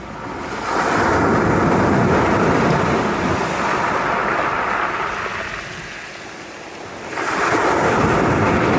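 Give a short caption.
Sea waves breaking and washing up a pebble beach.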